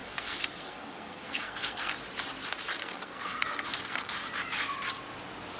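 Scissors cutting thin coloured paper, with the rustle and scrape of the sheet being handled: a run of short snips and crinkles. Near the end a short high-pitched cry or squeak cuts in, the loudest sound here.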